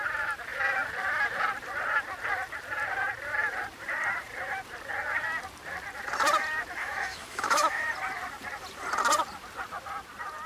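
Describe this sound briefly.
A flock of brant geese calling, many overlapping calls in a continuous chorus, with four sudden sharp sounds standing out.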